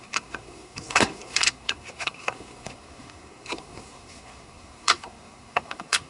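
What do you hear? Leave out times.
Irregular sharp clicks and taps of hand tools on metal: a wrench and a screwdriver working the nut and screw of a wire terminal on a garbage disposal's metal bottom plate.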